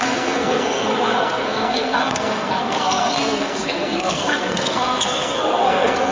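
Busy badminton hall: a few sharp knocks of rackets striking shuttlecocks on the courts, over background voices and chatter echoing in the large room.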